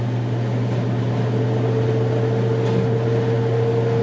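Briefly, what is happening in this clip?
Maytag Performa top-load washer spinning its empty basket on a test spin after a hub seal and bearing replacement.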